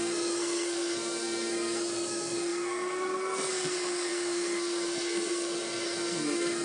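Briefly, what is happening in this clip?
Vacuum cleaner running steadily with a constant hum and high whine as its hose nozzle is worked over a cat's fur.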